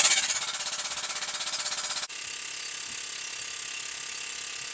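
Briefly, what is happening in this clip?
The air-over-hydraulic pump of a 50-ton shop press chattering rapidly as the ram extends.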